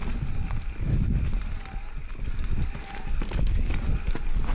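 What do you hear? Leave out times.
Giant Trance full-suspension mountain bike riding down a rough trail: irregular clattering and knocking of the bike over the ground, over a heavy rumble of wind buffeting the microphone that swells and eases.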